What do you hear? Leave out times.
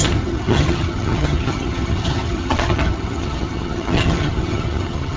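A handful of short clicks and knocks.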